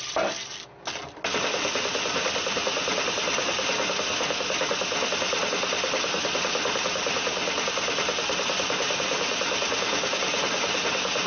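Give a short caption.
Metal lathe running steadily with a small tool bit taking a light cut inside a bore, cutting a shallow relief groove about 25 to 30 thousandths deep.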